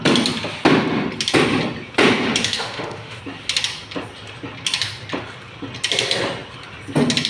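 Plumber's hand tool being worked on a metal pipe clamped in a vise: a run of sharp metallic clicks and scrapes, about two a second and uneven.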